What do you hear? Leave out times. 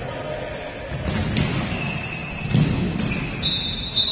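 Basketball game on an indoor court.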